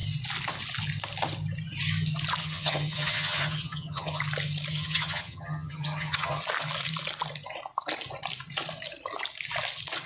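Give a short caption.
Dry sand-and-cement lumps crumbled by hand over a plastic tub of water: a dense gritty crackle of grains and crumbs pattering and splashing into the water.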